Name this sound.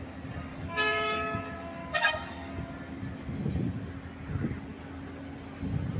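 truck horn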